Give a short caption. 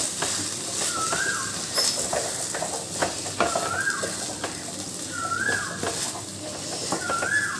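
Cooked vermicelli being stir-fried in a steel pan: a soft frying sizzle with the scrape of a spatula and scattered knocks of it against the pan.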